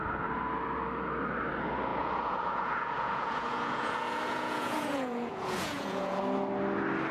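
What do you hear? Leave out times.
Tuned cars' and supermoto motorcycles' engines revving hard and passing by at speed, several pass-bys in a row. The engine pitch climbs through the gears and drops as each vehicle goes by.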